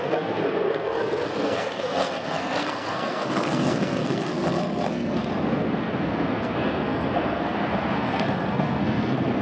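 Loud, steady aircraft engine noise from a display aeroplane.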